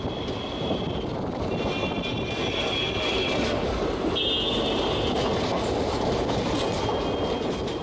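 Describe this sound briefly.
Express train coaches running on a curve, heard from aboard: a steady rumble and clatter of steel wheels on the track, with a high wheel squeal coming and going several times as the flanges grind through the curve.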